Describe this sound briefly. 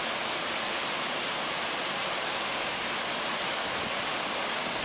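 The Iguazú Falls, a steady rush of water from the cascades plunging into the river below.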